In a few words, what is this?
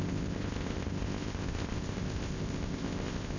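rocket explosion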